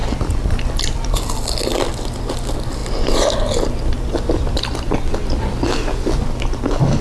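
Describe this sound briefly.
Close-miked eating of chicken wings: bites, chewing and small crunches with wet mouth sounds, picked up by a clip-on microphone.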